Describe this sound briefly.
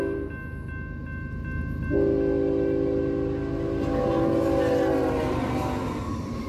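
Union Pacific AC45CCTE locomotive sounding its Nathan K5HL five-chime horn on approach.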